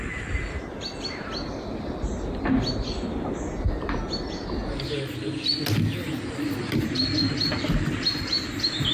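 Small birds chirping in short, scattered calls. Two sharp knocks about a second apart come past the middle and are the loudest sounds.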